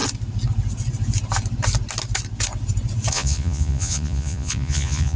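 Tarot cards being shuffled and handled, giving irregular sharp clicks and flicks. Under them runs the steady low rumble of a car's engine idling.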